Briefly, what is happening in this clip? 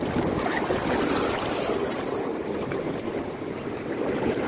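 Seawater washing and splashing over shoreline rocks.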